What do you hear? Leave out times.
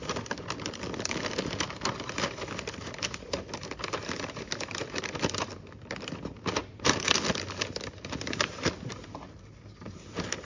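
Wrapping paper crinkling and rustling as hands fold and press it around a box, in irregular crackles and sharp clicks.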